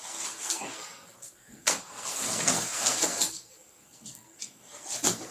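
A knife slicing through the packing tape along the top of a cardboard box: scraping strokes, the longest about one and a half to three seconds in, with a few sharp clicks near the end.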